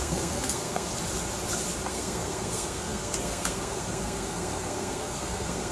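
Steady rushing hum of ventilation over a table grill, with a few faint clicks of metal tongs against the grill and bowls.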